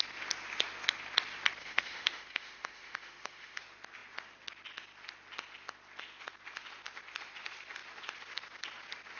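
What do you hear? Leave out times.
A large audience applauding in a standing ovation, dense clapping with some sharp single claps standing out.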